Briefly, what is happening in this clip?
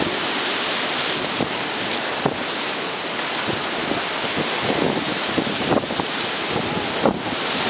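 Whitewater of a river rapid rushing loudly past an inflatable raft, with waves repeatedly crashing and splashing against and over the boat.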